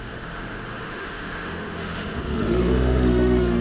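Kawasaki Ninja ZX-25R's 250 cc inline-four running at idle through an aftermarket Yakuza R7 exhaust. About two and a half seconds in, the revs rise and hold at a steady, louder low-RPM note.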